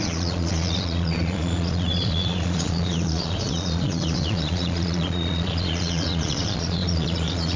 ...a continuation of the earlier recording made in this beautiful, peaceful field of sheep and birds.
Reading, UK, 1 May 2017